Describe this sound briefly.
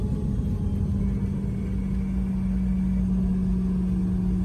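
Inside the cabin of a Boeing 717-200 slowing and taxiing after landing: the steady low rumble and hum of the jet and its tail-mounted engines.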